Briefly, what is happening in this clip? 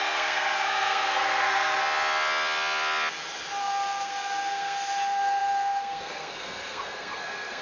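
CNC router spindle whining steadily at a high, single pitch while its bit carves a relief into a wooden panel.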